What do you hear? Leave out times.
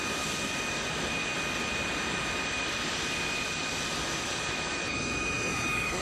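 Aero L-39 Albatros jet trainers' turbofan engines running on the ground: a loud, steady rush with a high whine held at one pitch.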